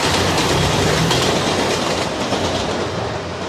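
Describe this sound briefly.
JR Shikoku Nanpu diesel limited express train approaching, passing close by and fading away, its wheels clicking rapidly over the rail joints as it goes past.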